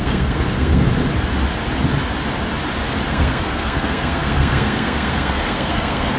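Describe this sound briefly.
Heavy rain pouring down steadily.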